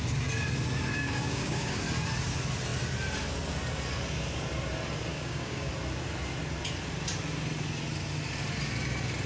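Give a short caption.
A motor vehicle's engine running steadily, a low even rumble.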